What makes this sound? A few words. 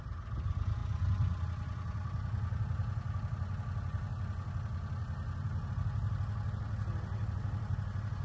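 golf cart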